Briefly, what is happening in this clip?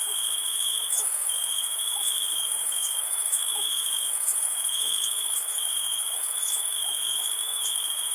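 Night-time chorus of crickets and other insects.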